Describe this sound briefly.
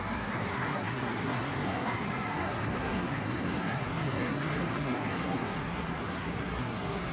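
Busy street traffic with a MAN heavy truck driving past.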